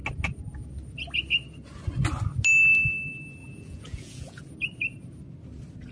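Small birds chirping in short groups of two or three quick notes. Partway through, a single sharp metallic ding rings out clearly and dies away over about a second; it is the loudest sound here.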